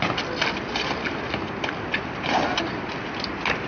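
Football play on a hard outdoor pitch: sharp thuds of the ball being kicked and scuffing footsteps of players running. The sharpest thud comes just after the start, with a few more close together near the end.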